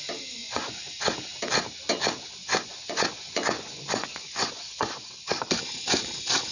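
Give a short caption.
Steel cleaver chopping green leaves on a wooden board.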